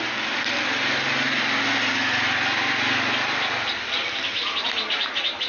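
A motor vehicle passing by, its engine and road noise swelling to a peak about two seconds in and fading away by about four seconds.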